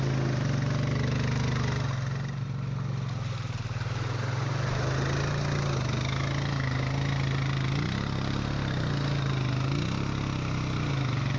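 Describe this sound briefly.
Honda Rancher 420 ATV's single-cylinder four-stroke engine running under throttle through mud and water, its pitch rising and falling as the throttle is worked.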